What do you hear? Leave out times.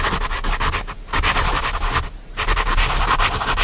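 Coloured pencils scribbling on paper in long rapid strokes, broken by about four short pauses. The sound starts abruptly a moment in.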